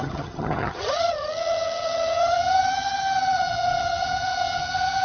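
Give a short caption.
FPV drone's motors whining at a steady pitch.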